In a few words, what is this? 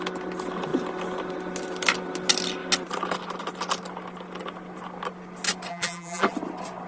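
screwdriver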